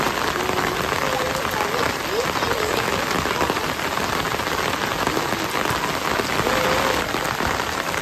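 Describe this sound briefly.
Steady rain falling and pattering on surfaces, a dense, even hiss that holds at one level throughout.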